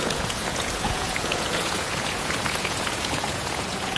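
Rain falling steadily: an even hiss with scattered individual drips and drops ticking throughout.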